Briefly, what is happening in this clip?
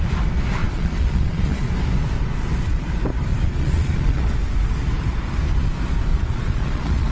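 Steady low road and wind noise inside a car cruising at highway speed.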